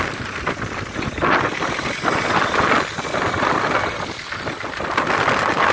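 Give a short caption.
Engine of a homemade 4x4 tractor running as its front-loader grapple bucket digs out and lifts a shrub.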